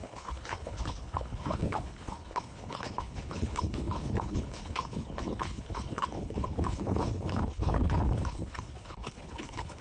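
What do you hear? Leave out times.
Hooves of Haflinger horses clip-clopping on a paved road in a steady run of hoofbeats, heard from on horseback.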